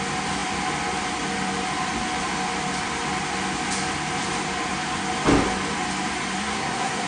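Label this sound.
mechanical hum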